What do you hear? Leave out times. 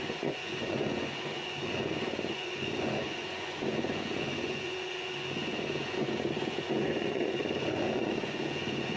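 Electric hand mixer running steadily, its beaters whipping egg whites and cream of tartar toward meringue, with the beaters scraping the bowl now and then.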